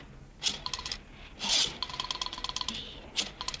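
Telephone being dialed: a rotary dial clicking in quick, evenly spaced runs of about ten clicks a second, one run for each digit.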